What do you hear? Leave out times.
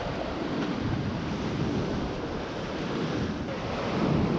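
Whitewater rapids rushing and splashing loudly around an inflatable paddle raft, with wind buffeting the camera's microphone.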